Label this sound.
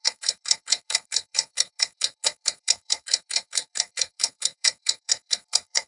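ticking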